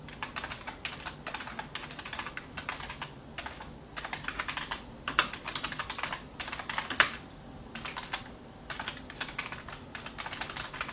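Typing on a computer keyboard: irregular runs of key clicks broken by brief pauses.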